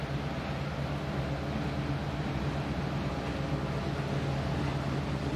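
Diesel locomotive approaching: a steady low engine drone that grows gradually louder as it nears.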